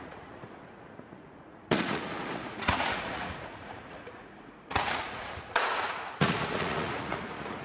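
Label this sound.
fireworks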